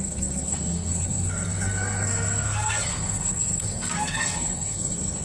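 A rooster crowing faintly in drawn-out calls, over a low steady hum.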